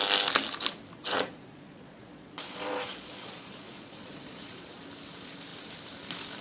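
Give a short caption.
High-voltage arc from a microwave oven transformer (about 2000 volts) burning across a microwave's control circuit board, crackling and buzzing in irregular bursts.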